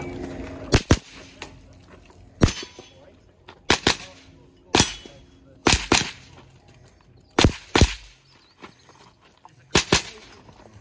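A competition shot timer beeps once at the start. A custom .22 rimfire rifle then fires about a dozen shots, mostly as quick double taps, with pauses of roughly a second between strings as the shooter moves from target to target.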